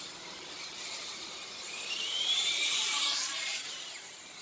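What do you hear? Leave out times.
Radio-controlled model race trucks running laps on an asphalt track.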